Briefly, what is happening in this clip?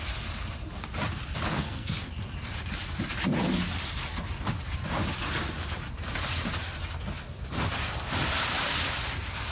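Husk-covered ears of white corn being handled from a pile and dropped into a sack: husks rustling, with irregular clacks and knocks as the ears hit one another.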